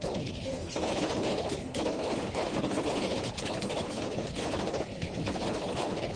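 Automatic weapon fire from a TV drama's soundtrack: rapid, sustained bursts of shots starting about a second in.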